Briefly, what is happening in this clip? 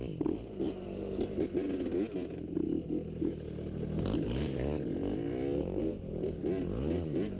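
Honda CR80 single-cylinder two-stroke motocross bike engine revving up and down repeatedly while being ridden, its pitch rising and falling with each burst of throttle and gear change.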